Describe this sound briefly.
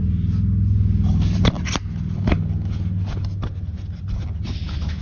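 Rustling and handling noise of someone climbing into a tractor cab.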